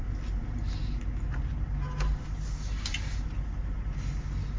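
Steady low rumble and hum inside a semi-truck's cab, with a few faint clicks.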